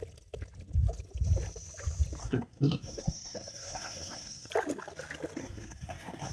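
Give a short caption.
Unidentified animal calls from the woods, a strange noise that the listeners cannot place, over water sloshing and trickling. A high buzz comes and goes several times.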